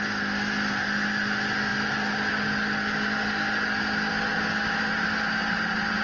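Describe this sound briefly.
Side-by-side UTV engine heard from the cab while driving on a snowy trail.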